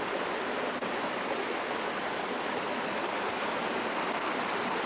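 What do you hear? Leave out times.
River water rushing over rocks in a small rapid, a steady rushing noise.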